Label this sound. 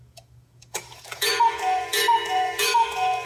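cuckoo clock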